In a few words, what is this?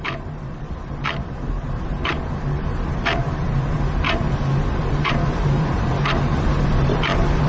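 clock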